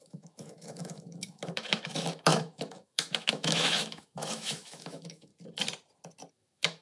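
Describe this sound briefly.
Irregular clicks, taps and light metal clinks of a rusty gun receiver being taken apart by hand: small steel parts, pins, pliers and a hammer knocked and set down on a padded workbench. They come in short clusters with brief pauses.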